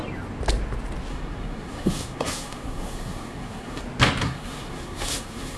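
A switch-loaded keyboard PCB and plate being handled and set down on a desk, giving a few sharp knocks and clatters: one right at the start, a louder one about three and a half seconds in, and lighter taps between.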